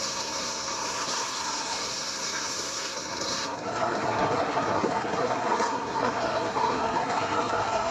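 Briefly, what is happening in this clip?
Homemade engine-driven circular sawmill (srekel) running, its big blade ripping a slab off a teak log.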